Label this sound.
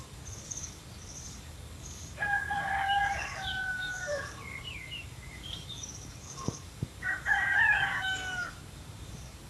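rooster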